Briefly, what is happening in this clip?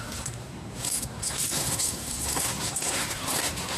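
Metal chains and spikes of a pair of chain traction cleats (crampons) clinking and jingling in scattered short clicks as they are handled and packed away, with soft rustling of pack fabric.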